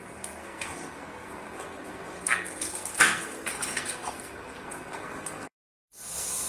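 Rustling and light knocks from a handheld phone on the move, with two short, sharp high-pitched sounds a little after two and three seconds in, the second the loudest. The sound drops out briefly near the end, and a steady hiss follows.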